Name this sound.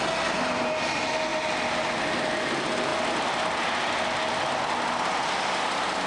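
car engine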